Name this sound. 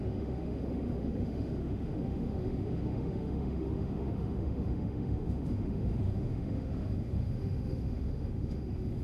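diesel railcar engine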